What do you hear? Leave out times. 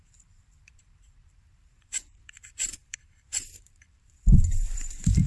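About five sharp scrapes of a striker down a ferrocerium rod, throwing sparks onto a Vaseline-dipped cotton tinder packet, which catches.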